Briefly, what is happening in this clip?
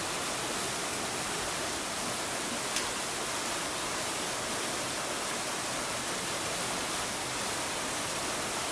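Water pouring over the gates of a weir and churning white into the pool below: a loud, steady rush.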